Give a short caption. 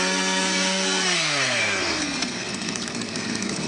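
Maruyama 24cc two-stroke brush cutter engine running at high throttle.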